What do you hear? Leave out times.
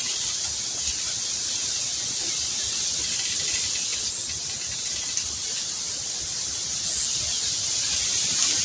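Steady high-pitched hiss of outdoor ambience in a bamboo grove.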